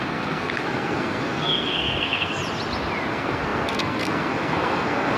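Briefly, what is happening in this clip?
Steady noise of small waves washing on a rocky shore, with wind.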